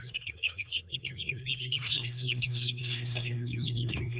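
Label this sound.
chick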